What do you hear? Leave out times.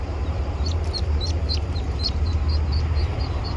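Ducklings trapped in a storm drain peeping in distress.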